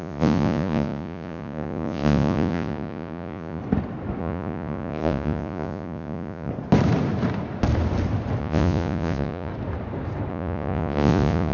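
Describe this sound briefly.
Aerial firework shells bursting, a run of sharp booms at uneven intervals, each trailing off into a long rolling echo off the surrounding hills.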